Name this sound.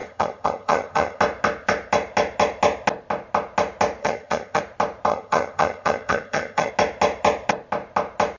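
hammer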